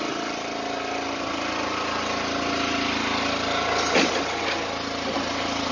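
Portable engine-driven generator running at a steady speed, with one short sharp knock about three and a half seconds in.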